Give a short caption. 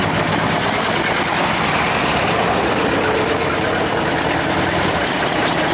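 Vintage tractor engines running steadily, with the engine note rising briefly a couple of times.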